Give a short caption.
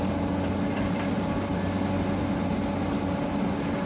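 Heavy diesel earthmoving machinery, an MST crawler excavator close by and a Komatsu D85EX bulldozer farther off, running steadily, with the clank and squeal of steel tracks and rock.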